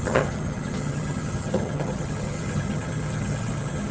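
Steady low hum with a hiss from background machinery, with two brief faint voice sounds, about a third of a second in and about two seconds in.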